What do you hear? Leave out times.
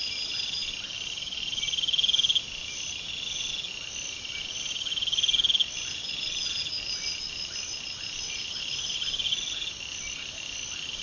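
Night insects, crickets, chirping steadily in overlapping rhythmic series of high-pitched chirps.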